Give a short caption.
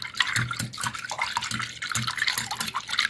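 Wire whisk beating eggs and water in a glass dish.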